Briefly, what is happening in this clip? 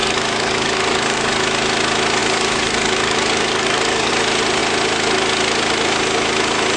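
Woodland Mills HM126 portable bandsaw mill's gas engine running steadily under load as its band blade cuts lengthwise through a cedar log.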